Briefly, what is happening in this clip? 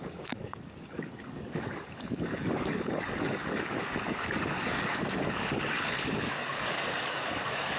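Water sloshing and small waves washing as a sea kayak comes in toward the beach, with wind buffeting the microphone.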